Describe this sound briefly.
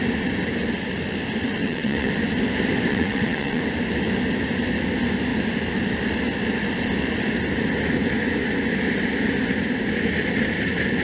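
Hyosung GD250N single-cylinder motorcycle cruising steadily, its engine drone mixed with heavy wind and road rush on the camera, held at an even speed throughout.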